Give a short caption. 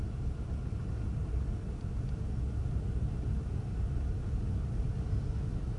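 Cabin noise of a car being driven, heard from inside.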